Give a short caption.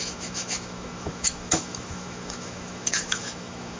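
Small needle file scraping the tip rail of a saxophone mouthpiece in short runs of quick strokes, reshaping the rail from the outside where it is too thin. A few sharp clicks come from handling the file and mouthpiece.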